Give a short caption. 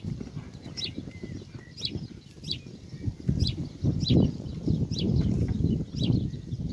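Muffled hoofbeats of a pony cantering and jumping on a sand arena, coming and going as it moves nearer and farther.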